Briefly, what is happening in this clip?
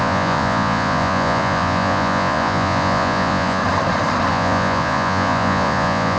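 A steady engine drone, unchanging throughout.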